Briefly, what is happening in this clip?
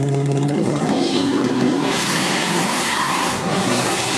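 Chevrolet Silverado pickup's engine held at a steady rev on the drag-strip starting line.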